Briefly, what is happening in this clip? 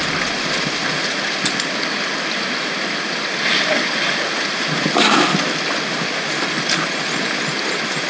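Shallow rocky creek running steadily over stones.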